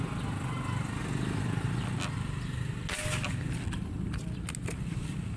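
A steady low engine hum, with one sharp, loud crack a little past two and a half seconds in that dies away over most of a second, and a few faint clicks.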